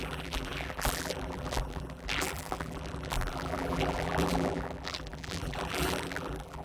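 Gunfire in a shootout: many shots in quick succession, with several louder bangs among them.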